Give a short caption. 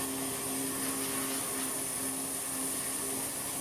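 Paper hand towel converting machine with a laminating roller unit running at production speed.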